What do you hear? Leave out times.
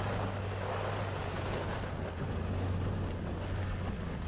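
Off-road 4x4's engine labouring through deep water or mud.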